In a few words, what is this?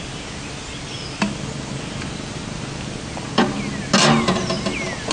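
kettle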